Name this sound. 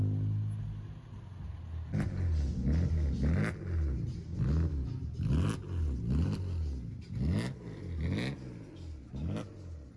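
car engine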